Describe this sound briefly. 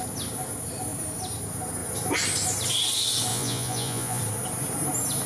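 Forest insects buzzing in a steady high-pitched drone, with repeated runs of rapid chirping ticks.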